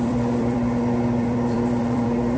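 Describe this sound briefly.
A steady electric motor hum with a few fixed pitches, like a kitchen appliance running.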